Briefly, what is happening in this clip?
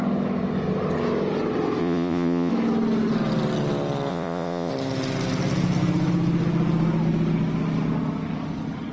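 Propeller warbirds flying past: a P-51 Mustang's Rolls-Royce Merlin V12 and a radial-engined trainer in formation, their engine tones sweeping in pitch as they pass.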